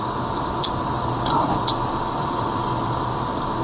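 Pencil drawing on paper: three short, light ticks about a second in and just before two seconds as the lead touches and moves on the sheet, over a faint steady hum.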